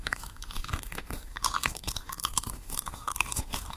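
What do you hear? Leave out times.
Close-miked chewing of olbangae-muk, a Korean water-chestnut starch jelly: wet, clicking, squishy mouth sounds of a chewy jelly, what the uploader calls a chewy pudding sound.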